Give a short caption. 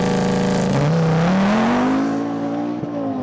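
Audi TT RS rally car's turbocharged five-cylinder engine running hard.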